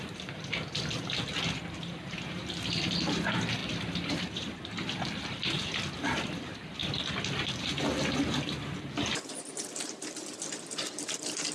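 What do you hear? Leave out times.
Water from a garden hose running and splashing onto a scooter and wet concrete, with scattered splashes as a wet rag is rubbed on the rear wheel and wrung out.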